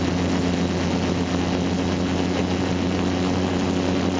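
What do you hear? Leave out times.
DJI Phantom 2 quadcopter's T-Motor MN2214 brushless motors and propellers whirring steadily in flight.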